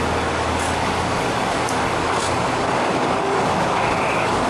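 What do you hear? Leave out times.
Swivel-head ratchet clicking as it tightens a brake caliper bracket bolt.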